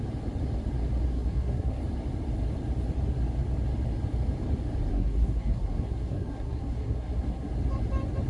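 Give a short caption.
A car being driven: a steady low rumble of engine and tyres on the road, with no sudden events.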